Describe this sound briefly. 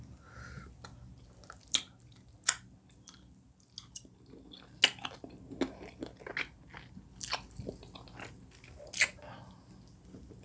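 Eating sounds: wet chewing and lip smacks with sharp, irregular crunching bites, as pieces from a bitterleaf soup are eaten by hand.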